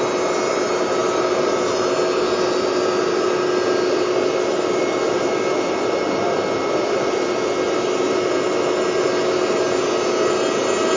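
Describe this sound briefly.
CNC router spindle milling rough wood boards.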